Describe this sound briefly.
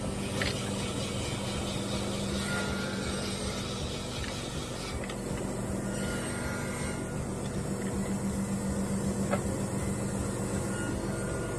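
A table saw runs with a steady hum while a sheet of UHMW plastic is pushed and rubbed across its table, with a constant rasping hiss over the motor.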